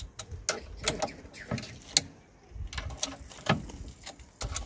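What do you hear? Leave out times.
Irregular metal clicks, taps and scrapes of a flathead screwdriver prying a Mitsubishi Lancer Carisma's rear brake caliper off its disc.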